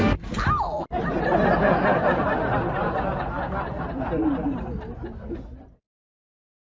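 A short falling call, then a jumble of people laughing and chattering for several seconds that fades and cuts to silence about five and a half seconds in.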